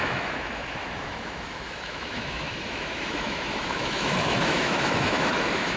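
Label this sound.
sea waves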